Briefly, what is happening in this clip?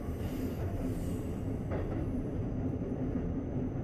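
Keikyu N1000 series electric train (Toyo IGBT VVVF-controlled) running at speed, heard from inside the car.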